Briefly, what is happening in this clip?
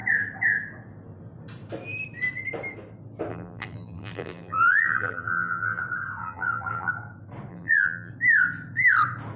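White-rumped shamas in breeding condition singing and calling.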